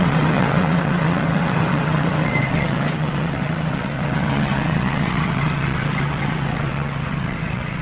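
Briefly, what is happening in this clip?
John Deere DRS-27 snowblower fitted with a Princess Auto replacement engine, running steadily as it works through deep snow.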